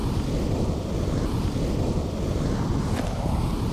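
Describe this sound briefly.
Homemade flamethrower: a low rumble.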